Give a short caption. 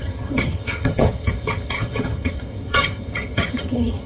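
A utensil clanking and scraping against a metal pot as drained instant noodles are stirred through their sauce, in irregular sharp knocks.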